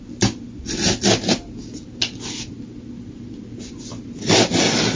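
Utility knife blade slicing through packing tape on a cardboard box: a few short scratchy strokes, then a longer scraping cut near the end.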